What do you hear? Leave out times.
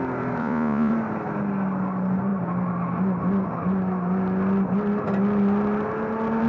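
Banger race car's engine heard from inside its cabin, pulling hard and easing off through the bends.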